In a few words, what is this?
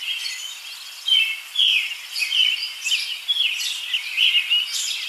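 birds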